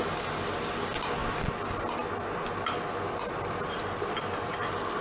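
A metal slotted spoon clinking and tapping against the dishes about six times, at irregular moments, while prawns are scooped from a bowl into the pan.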